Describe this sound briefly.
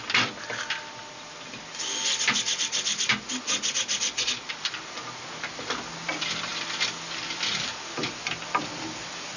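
Hand work on wooden rafters overhead: several bursts of rapid scraping or rasping strokes on wood, with scattered knocks and a steady hiss between them.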